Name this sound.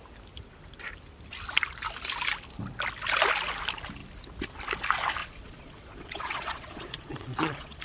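wading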